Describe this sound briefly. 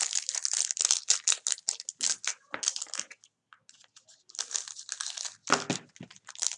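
Foil wrappers of trading-card packs crinkling and rustling as they are handled, in irregular bursts with short pauses.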